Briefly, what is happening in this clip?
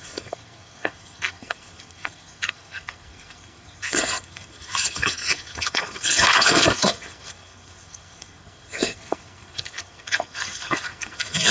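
Paper pages of a paperback coloring book being turned by hand, each turn a short rustle.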